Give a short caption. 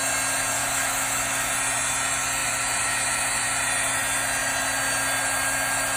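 Handheld craft heat embossing tool (heat gun) running, a steady whirring blow of its fan and heater, held over paper to melt white embossing powder into a raised image.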